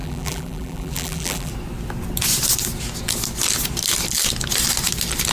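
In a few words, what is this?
card pack wrapper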